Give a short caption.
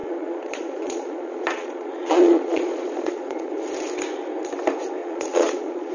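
Cooked crab being pulled apart by hand: the shell cracks and snaps in a string of short, sharp breaks.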